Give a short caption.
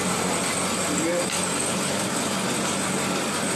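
Chevrolet Corvette ZR1's supercharged 6.2-litre V8 idling with a low, steady hum.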